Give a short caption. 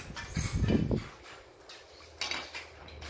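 Hard plastic toy parts clicking and clattering as they are handled.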